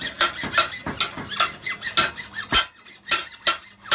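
Steel blade being scraped or filed on an anvil: quick, irregular rasping strokes of metal on metal, several a second, each with a short metallic ring.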